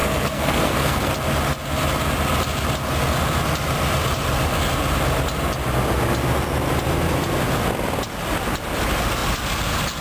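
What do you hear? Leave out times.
Two EMD diesel-electric switching and road locomotives, an MP15AC and a GP38-2, running steadily as they pull a freight train past. Their wheels and the cars behind give scattered sharp clanks at uneven intervals.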